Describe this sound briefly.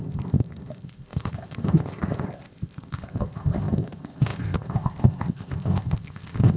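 Underwater sound picked up by a submerged camera: muffled water sloshing and bubbling with scattered clicks and crackles.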